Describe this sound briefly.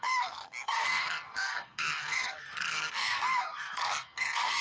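Demoiselle cranes calling, a male calling to a female, in rapid strings of short, harsh notes that overlap.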